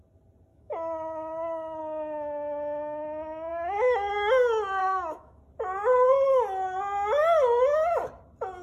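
Whippet howling in long drawn-out 'roos', a protest at the camera: the first call starts about half a second in and holds steady before wavering, a second wavering call follows at once, and a third begins near the end.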